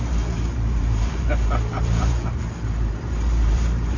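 Engine of an amphibious duck tour boat running steadily as it cruises on the water, a low even drone heard from inside its open passenger cabin.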